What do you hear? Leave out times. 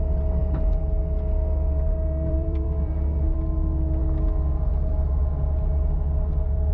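Caterpillar 299D2 compact track loader working, its diesel engine droning steadily with a strong low rumble and a steady whine over it that dips in pitch now and then, plus scattered light clicks and knocks.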